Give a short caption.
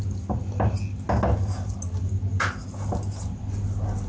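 Utensils and dishes clinking and knocking irregularly against a cooking pot as food is layered into it, over a steady low hum.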